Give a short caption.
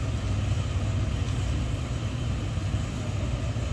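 A steady low rumble.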